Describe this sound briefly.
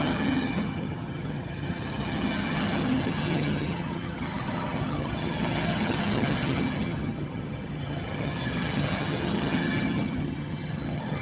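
ÖBB Taurus electric locomotive and its passenger coaches rolling slowly past, the wheels clattering over rail joints and points.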